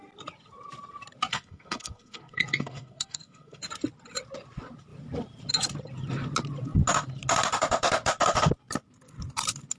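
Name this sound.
screwdriver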